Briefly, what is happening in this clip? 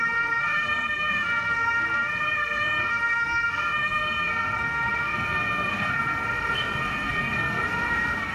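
German two-tone emergency-vehicle sirens (Martinshorn) alternating between a high and a low pitch over road traffic.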